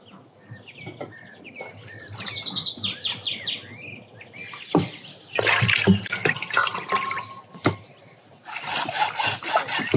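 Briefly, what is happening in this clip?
Hacksaw rasping through meat bone in quick back-and-forth strokes, in several spells, with a couple of sharp knocks. Splashing and dripping come from raw meat being washed by hand in a bowl of water.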